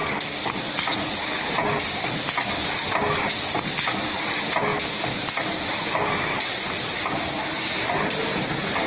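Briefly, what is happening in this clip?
Evaporator core building machine running in a factory: a steady, loud hiss with faint mechanical clicking beneath it.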